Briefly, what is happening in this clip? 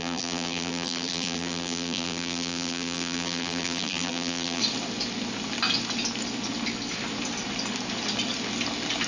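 Thin green plantain slices frying in hot oil in a stainless steel pan: a steady sizzle dotted with frequent small crackles and pops.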